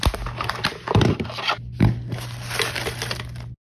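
Packaging of an L.O.L. Surprise ball being torn and peeled open, with crinkling and three sharp snaps. The sound cuts off abruptly near the end.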